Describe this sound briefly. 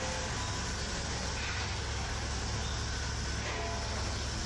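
Steady low mechanical hum of milking-parlour machinery running.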